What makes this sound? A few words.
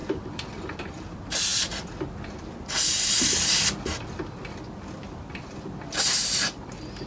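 spray can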